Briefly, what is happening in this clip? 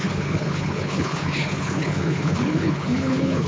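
A steady low hum runs throughout, with faint, brief voice sounds over it here and there.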